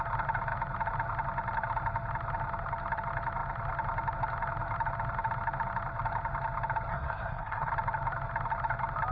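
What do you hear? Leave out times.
Off-road side-by-side's engine idling steadily with the vehicle standing still.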